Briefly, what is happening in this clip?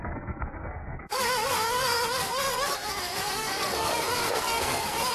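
Black Max four-stroke string trimmer running while cutting thick weeds.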